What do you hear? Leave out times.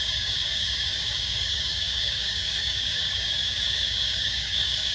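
Steady, high-pitched drone of an insect chorus in the forest canopy, unchanging throughout, over a faint low rumble.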